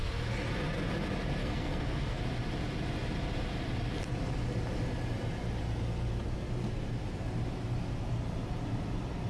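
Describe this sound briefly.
Toyota Prado's 4.0-litre V6 started with the push button.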